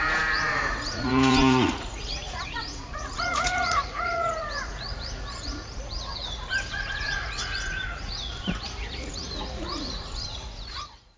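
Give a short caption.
Rural ambience of many birds chirping.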